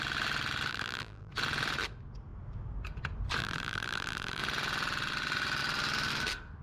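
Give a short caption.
Milwaukee cordless impact driver running in four goes, a steady whine with a rapid hammering rattle, as it backs out the bolts holding the fan guard to the condenser fan motor.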